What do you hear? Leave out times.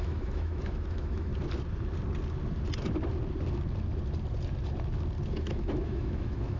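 Wind rumbling on the microphone of a bicycle ridden at race speed, with scattered clicks and rattles from the bike over rough ground.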